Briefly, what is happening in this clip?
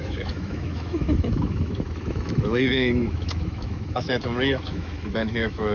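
Indistinct talking in short bursts over a steady low rumble of wind and boat noise on a sailboat at sea.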